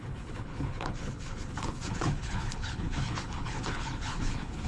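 Scattered footsteps and handling clicks on stony grassland, over the faint low running of a box truck's engine.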